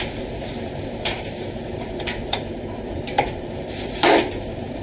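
A large kitchen knife chops into a big whole fish resting on wooden chopping blocks, striking twice hard, about four seconds in and again near the end, with a few faint knife taps before.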